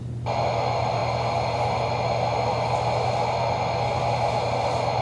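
Steady hiss of test noise from a loudspeaker during a transmission loss measurement through a 1/4 inch aluminium panel, switching on just under half a second in, over a low steady hum.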